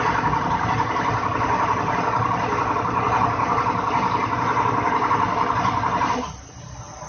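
Piston air compressor running steadily, then shutting off about six seconds in, followed by a short sharp hiss of the unloader valve venting as the tank reaches its cut-off pressure.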